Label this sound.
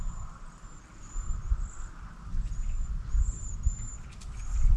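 wind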